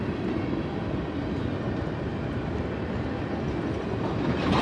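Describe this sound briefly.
Freight cars of a BNSF manifest train rolling past, their wheels making a steady rumble and clicking on the rails.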